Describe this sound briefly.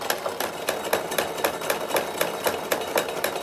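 Wilesco D24 toy steam engine running with the belt-driven model workshop machines it powers: a fast, even clicking rattle.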